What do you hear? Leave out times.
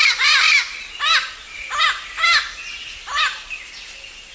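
Amazon parrot calling.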